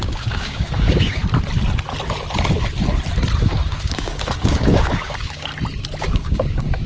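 Wind rumbling and buffeting on the microphone in uneven gusts, with scattered small knocks and clicks through it.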